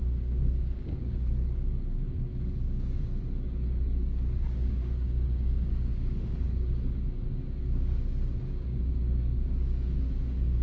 Changhua City, Changhua County - In the train compartment
In the train compartment